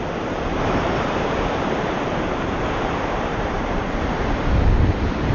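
Ocean surf breaking and washing up a sandy beach, a steady rushing noise with wind on the microphone, growing louder about five seconds in.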